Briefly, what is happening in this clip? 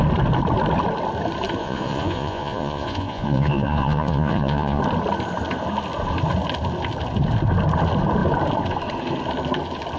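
Scuba diver's regulator underwater.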